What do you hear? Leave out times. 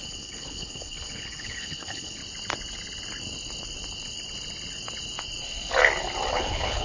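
Crickets chirring steadily, with a couple of faint clicks.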